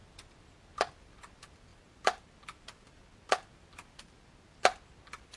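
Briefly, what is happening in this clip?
Daisy PowerLine 901 multi-pump air rifle being pumped.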